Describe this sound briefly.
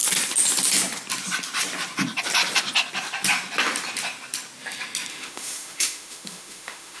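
Small Maltese dog panting excitedly while it jumps about, with quick clicks and taps of its claws on a hardwood floor.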